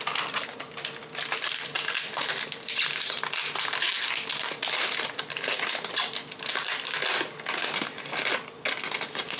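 Foil wrapper of a Topps Chrome trading-card pack crinkling and crackling as it is handled and torn open.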